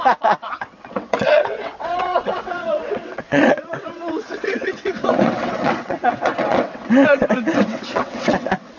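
Several young men laughing and calling out, without clear words, mixed with short clicks and knocks.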